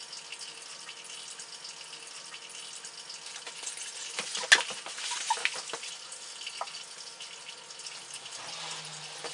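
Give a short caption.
Aquarium sand being worked by hand in a glass tank, sped up: a steady trickling hiss with a few sharp clicks.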